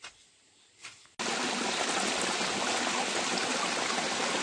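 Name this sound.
hoe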